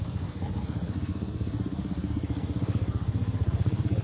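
A small motorbike engine running with a fast, even pulse, growing steadily louder as it draws nearer.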